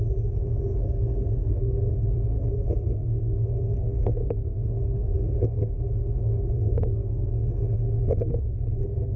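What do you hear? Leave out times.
Bicycle rolling over paving stones, heard through a handlebar-mounted camera: a steady low rumble of tyre and frame vibration with a steady hum running underneath and a few faint clicks.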